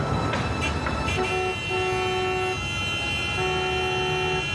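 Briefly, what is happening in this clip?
City street traffic with a low rumble throughout.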